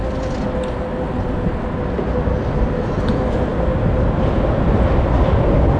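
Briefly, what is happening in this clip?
Wind rushing over the microphone and a mountain bike's tyres rolling on asphalt.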